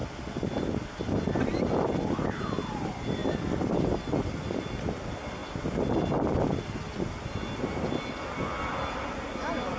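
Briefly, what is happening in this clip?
Boeing 737 jet engines at takeoff power on the runway.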